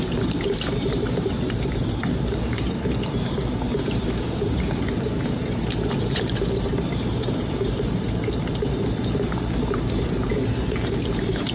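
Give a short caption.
A small electric pet water fountain running, its jet of water trickling and splashing steadily back into the plastic bowl, with a low steady hum underneath.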